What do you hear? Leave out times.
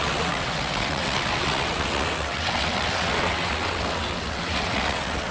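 Small waves washing against a rocky shore and wind on the microphone, over a low steady drone.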